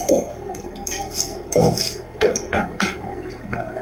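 Wire whisk clinking and scraping against a stainless steel bowl as it works a thick flour-and-jaggery dough, in faint irregular strokes.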